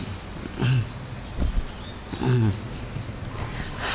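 A man's voice making a few short, low vocal sounds with pauses between, not clear words, then a sudden breathy burst at the very end as he brings a tissue to his face.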